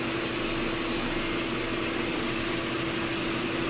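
Diode laser engraver running a frame pass: a steady low hum, with the faint high whine of the stepper motors as the gantry moves the head around the outline of the job with the laser off.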